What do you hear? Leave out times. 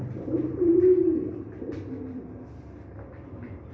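Domestic pigeons cooing repeatedly.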